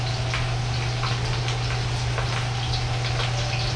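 Taro sticks and shrimp deep-frying in hot oil in a wok: a steady sizzle with scattered crackles, over a steady low hum.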